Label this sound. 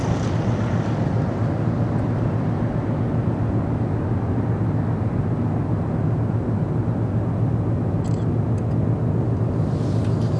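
ship engine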